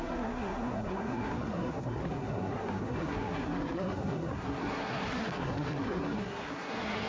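Hurricane-force wind blowing hard and buffeting the microphone, a loud, steady rush that eases briefly about six and a half seconds in.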